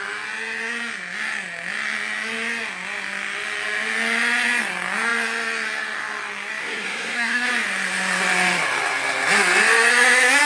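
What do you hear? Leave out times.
Small nitro (glow-fuel) engine of a radio-controlled car running and revving up and down as the throttle is worked and the car drives away.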